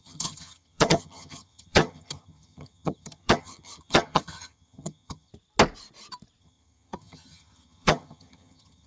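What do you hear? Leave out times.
Cleaver chopping raw chicken wings on a thick wooden chopping block.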